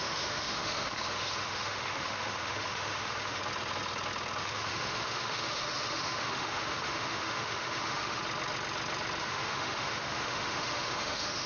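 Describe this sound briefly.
Diesel tractor engine idling with a knock, added over the string-pulled toy.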